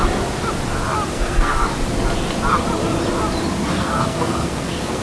La Courneuve, France - Espaces Calmes - Parc Départemental Georges-Valbon